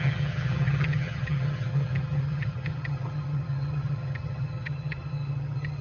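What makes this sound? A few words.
freight train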